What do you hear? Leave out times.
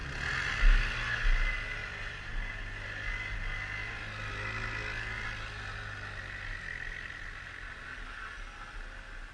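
An off-road quad or three-wheeler engine heard close up from the rider's own machine.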